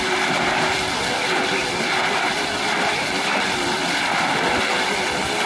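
Shallow river water flowing over rocks and through riffles: a steady rushing wash.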